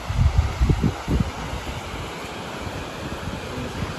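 Wind buffeting the microphone in irregular low gusts for about the first second and a half, then settling into a steady even rush of outdoor wind.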